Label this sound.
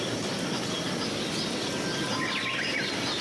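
birds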